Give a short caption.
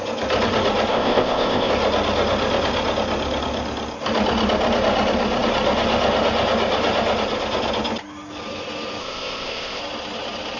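Milling machine facing the bottom face of a cast water-jacket plate held in a vise.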